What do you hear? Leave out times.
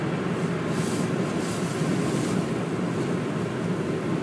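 Steady road and engine noise heard inside a moving car's cabin.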